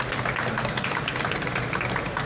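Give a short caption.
Audience applauding: many irregular hand claps.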